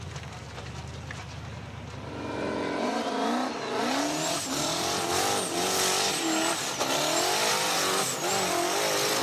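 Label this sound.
buggy engine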